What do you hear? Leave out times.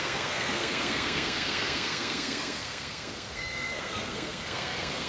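Ocean surf breaking and washing up a sandy beach: a steady rush of white water that swells and eases several times.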